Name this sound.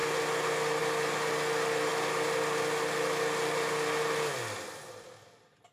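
blender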